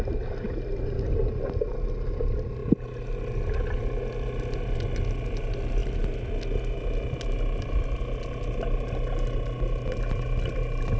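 Underwater sound of a boat motor's steady drone carried through the water, with scattered sharp clicks and a single louder knock about two and a half seconds in.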